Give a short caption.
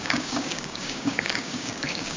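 Cat grooming itself, licking its paw and washing its face: a rapid run of wet licking clicks.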